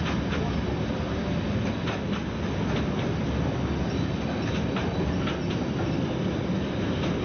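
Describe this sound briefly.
Container freight train's wagons rolling past close by: a steady rumble of wheels on rail with quick clicks as the wheels cross rail joints.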